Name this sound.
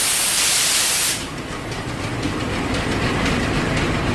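train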